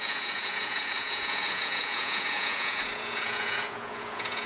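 Turning tool in a sphere-turning jig cutting a spinning sumac blank on a wood lathe: a steady, loud hiss of cutting. It breaks off about four seconds in, and the cut starts again shortly before the end, with the lathe's hum underneath.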